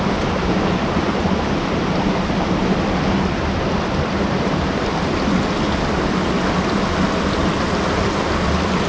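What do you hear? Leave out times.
Shallow rocky river rushing steadily over stones.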